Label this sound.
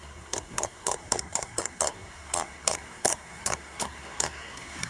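tripod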